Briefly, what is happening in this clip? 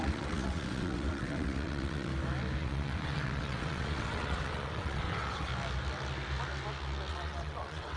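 A pack of racing motorcycles with engines revving hard through a bend, many overlapping engine notes rising and falling with throttle and gear changes.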